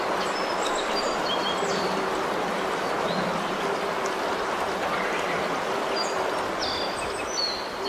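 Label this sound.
stream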